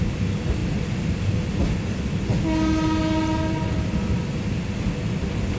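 WAP-5 electric locomotive horn sounding one steady blast of just over a second, about two and a half seconds in. Under it runs the constant low rumble of the moving passenger train.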